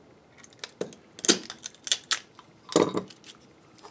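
Utility knife cutting and prying at PLA 3D-print support material: irregular sharp clicks and small cracking snaps, with a louder knock near the end.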